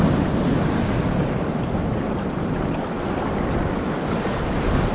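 Steady wash of surf and sea water, with wind rumbling on the microphone.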